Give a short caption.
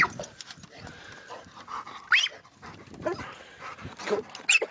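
A dog barking in short bursts at intervals, with quieter stretches between.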